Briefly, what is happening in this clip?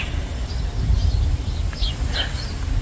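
A few faint, short bird chirps, scattered and irregular, over a steady low outdoor rumble.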